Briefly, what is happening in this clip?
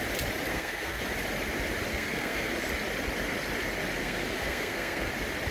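Steady rushing of a flowing river or stream.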